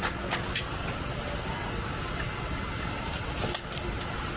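A steady low rumble with a few sharp clicks and clinks, a handful near the start and more near the end.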